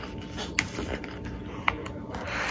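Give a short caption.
Close-up mouth sounds of someone chewing Taiwanese sausage and rice: soft smacks and small clicks.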